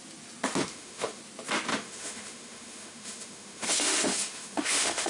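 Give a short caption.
Boxed filament spools being handled in a cardboard carton.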